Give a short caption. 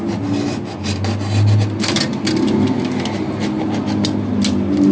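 Thin aluminium foil tray being cut with a snap-off utility knife and handled: irregular crinkling, scraping and crackling of the foil, with sharp clicks.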